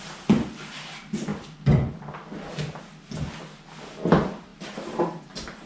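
Irregular knocks and thuds of a person in boots moving about on a stone floor, the loudest about two seconds in and again past four seconds.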